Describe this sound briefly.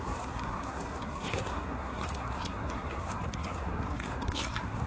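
River water lapping against the bank in many small splashes, over a steady low rumble of traffic crossing a road bridge.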